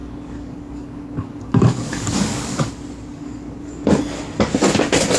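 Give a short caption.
Sugar being handled with a china bowl.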